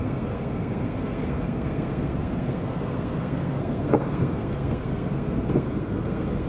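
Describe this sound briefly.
Strong blizzard wind blowing steadily, a dense low rumble of wind noise with a few faint ticks of snow.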